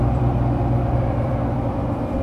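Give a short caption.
Solaris Urbino 12 III city bus engine running on the move, heard on board as a steady drone. The engine note rises and falls gently a couple of times, with a few faint clicks.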